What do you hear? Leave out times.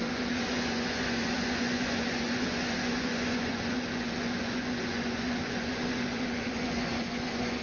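Two-speed Ford Taurus 3.8 electric radiator fan running on its high speed with its airflow blocked by the bench top, drawing about 33 amps: a loud, steady rush of air over a steady hum.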